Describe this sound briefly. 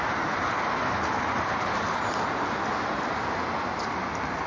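Road traffic going by.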